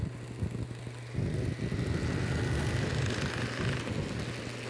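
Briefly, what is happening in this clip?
Kato N scale Union Pacific FEF-3 model steam locomotive and its freight cars running on track, over a steady low hum.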